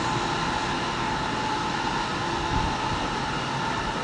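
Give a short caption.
Steady urban background noise: a low rumble with a steady mechanical hum of several tones.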